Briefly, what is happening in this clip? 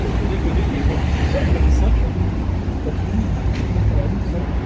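Outdoor background noise while walking.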